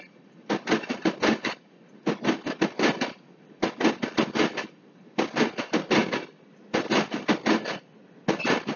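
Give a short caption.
Steel wheels of an empty freight train's hopper cars clacking over a rail joint as the cars roll past.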